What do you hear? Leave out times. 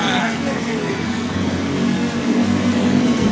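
Road traffic on a busy city avenue: car and vehicle engines running past.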